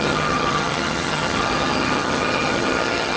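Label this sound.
band sawmill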